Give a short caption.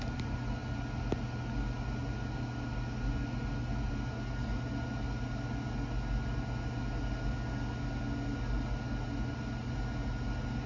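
Single-stack intermodal freight train rolling past, a steady low rumble with a faint steady high whine above it.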